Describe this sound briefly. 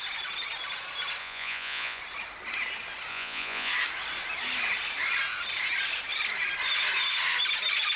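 A crowd of parrots calling at once: shrill screeches and squawks overlapping without a break.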